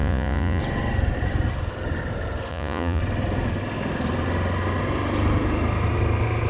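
Motorcycle engine running at low revs, its level rising and dipping slightly as the rider sets off.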